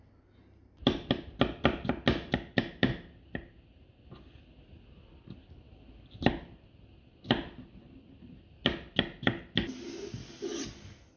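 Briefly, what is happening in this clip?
Kitchen knife dicing peeled peaches on a wooden cutting board: sharp taps, some single and some in quick runs, with pauses between.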